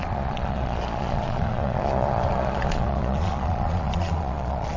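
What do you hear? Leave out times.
Transfer tape being slowly peeled off vinyl lettering on a plastic ornament: faint crackling and rustling over a steady room hum.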